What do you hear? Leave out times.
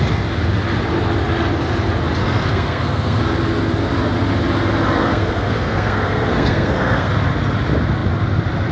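Steady low drone of a tuna purse seiner's engine, mixed with wind and sea noise.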